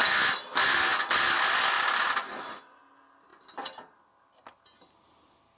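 Impact wrench hammering for about two seconds, loosening a bolt under a zero-turn mower's deck. It is followed by a couple of light metallic clinks as the bolt and washer are handled.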